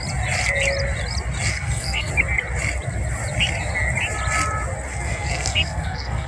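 Small birds chirping again and again in short calls, over a steady low rumble.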